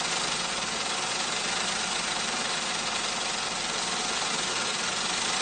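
Factory machinery running steadily: a constant mechanical noise with a faint steady hum in it.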